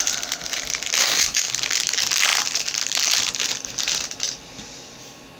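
Crinkling and crackling of a plastic trading-card pack wrapper being torn open and crumpled by hand, stopping about four and a half seconds in.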